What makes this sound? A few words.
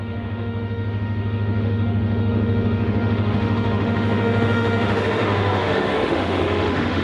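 freight train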